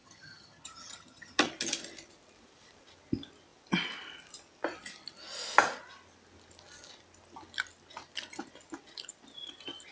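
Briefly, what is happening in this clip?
Eating by hand from steel plates: chewing and wet mouth sounds over rice and fish curry, with scattered irregular clicks and clinks of steel bowls and plates.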